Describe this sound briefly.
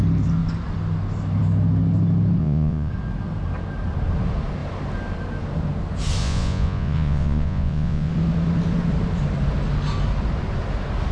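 City street traffic.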